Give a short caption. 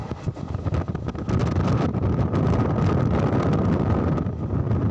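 Indian Railways passenger train running along the track: a continuous rumble and clatter of wheels on rails, with wind buffeting the microphone and a thin steady whine throughout.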